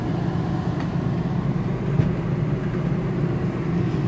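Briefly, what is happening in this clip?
A steady low mechanical hum.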